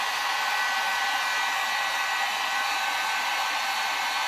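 Electric heat gun blowing steadily on high, a constant rush of air with a thin steady whine, as it heats heat-shrink tubing over a crimped cable splice.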